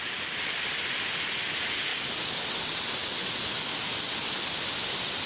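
Shallow river water rushing and splashing over rock ledges in small rapids, a steady loud hiss that cuts in just after the start.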